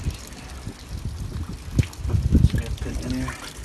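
Wind buffeting the phone's microphone: an uneven, gusty low rumble, with a sharp knock about two seconds in.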